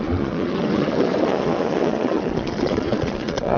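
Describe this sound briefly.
Sea waves washing and surging over a rocky shore ledge as a steady rushing wash.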